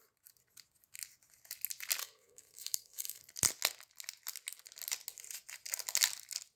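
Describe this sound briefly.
Paper and plastic card packaging rustling, crinkling and tearing in irregular bursts as a wrapped deck of trading cards is handled and opened.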